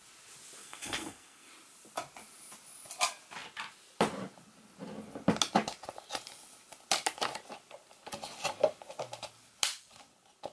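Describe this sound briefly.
Close handling noise of elastic bands being stretched and a silicone tableware band being fitted around a stacked plastic container.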